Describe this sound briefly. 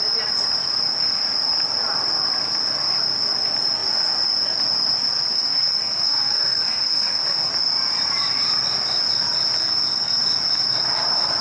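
Crickets chirping in one continuous high trill.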